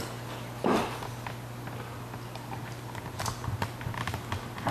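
Camera being picked up and carried by hand: a single loud handling thump about half a second in, then light footsteps and small clicks and taps of handling, over a steady low hum.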